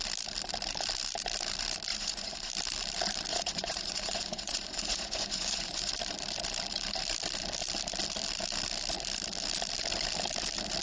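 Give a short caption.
Bicycle rolling fast over a gravel track: steady tyre noise with dense crunching and rattling picked up through the handlebar mount.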